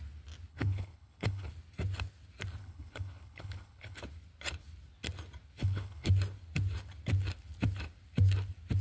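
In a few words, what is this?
digging blade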